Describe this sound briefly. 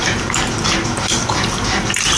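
A person chewing food close to the microphone.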